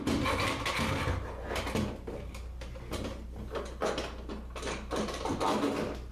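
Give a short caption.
Clamps being fitted and tightened onto thin baltic birch plywood strips.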